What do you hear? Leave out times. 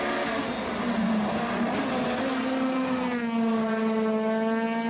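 Honda Civic race car's K20 four-cylinder engine revving hard as it passes close by at speed. The engine note holds high and drops briefly a few times as the car changes up through the gears.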